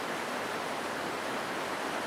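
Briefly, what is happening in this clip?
Rocky stream rushing over rapids: a steady, unchanging rush of water.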